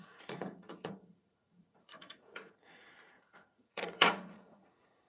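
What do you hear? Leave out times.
Plastic gel-blaster gearbox parts and metal coil springs being handled and set down on a wooden tabletop: a few light knocks and clicks.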